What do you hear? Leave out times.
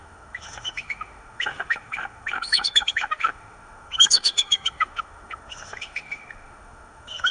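Bald eagles calling: series of high, rapid chittering notes, repeated again and again with short pauses, as an adult drives a juvenile off its perch.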